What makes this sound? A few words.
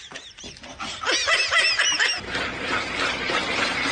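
cat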